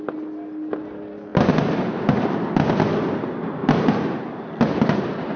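Aerial fireworks display: after a quieter start, a loud barrage of bursting shells sets in about a second in. It is a dense crackle broken by sharp bangs roughly once a second, easing off near the end.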